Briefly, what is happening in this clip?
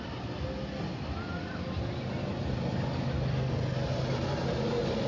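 Europa-Park monorail train running along its elevated track: a steady drive hum over rolling noise.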